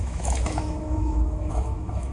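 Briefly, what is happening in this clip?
Soft scattered clicks and rustles.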